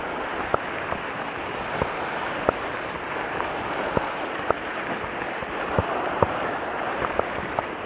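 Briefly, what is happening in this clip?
Sea waves washing against a rocky shore, a steady rushing hiss, with wind on the microphone and scattered sharp taps and clicks throughout.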